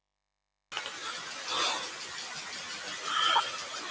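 Dead silence, then about a second in an open microphone cuts in with faint hiss and a couple of faint, indistinct murmurs.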